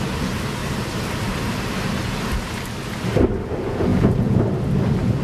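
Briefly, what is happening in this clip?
Heavy rain falling steadily in a summer thunderstorm.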